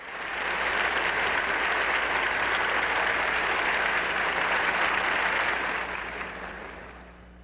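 Audience applauding, swelling up quickly at the start and dying away over the last two seconds.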